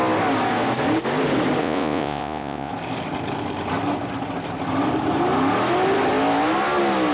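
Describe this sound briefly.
Drag-racing cars' engines idling steadily at the starting line.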